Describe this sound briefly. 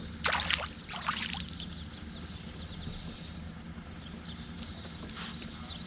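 Outdoor lake ambience from a small boat.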